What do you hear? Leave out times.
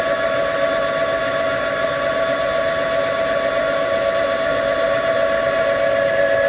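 Brushless hydrogenerator run as a motor by a high-voltage BLDC controller, spinning a Ford F-150 alternator, with a steady electrical whine made of several tones.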